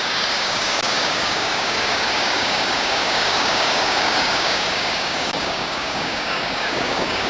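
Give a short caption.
Ocean surf breaking and washing onto a sandy beach.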